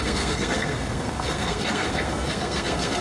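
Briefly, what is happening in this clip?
Graphite pencil rubbing across drawing paper in soft, repeated shading strokes, laying down a dark tone.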